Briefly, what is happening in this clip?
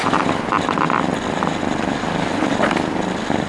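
Bengal kitten purring steadily while being stroked.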